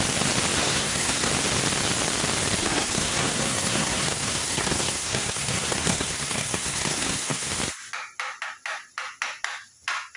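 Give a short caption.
Pressure cooker whistle venting steam.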